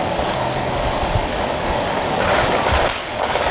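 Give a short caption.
Airsoft gun firing on full auto.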